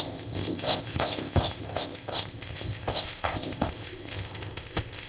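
Metal spatula scraping and stirring whole spice seeds being roasted in a kadai, with repeated scraping strokes, the seeds rattling and sizzling against the pan. A few sharper knocks of the spatula on the pan come through, two of them near the end.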